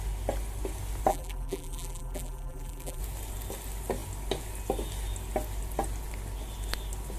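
Wooden spatula stirring chopped onion and garlic frying in oil in a frying pan: a light sizzle with short scrapes and taps of the spatula on the pan, about two a second.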